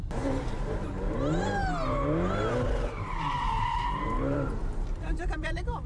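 Ferrari Portofino's tyres squealing as the car slides round a roundabout, the squeal wavering up and down in pitch and loudest a little past halfway, over the steady drone of its twin-turbo V8.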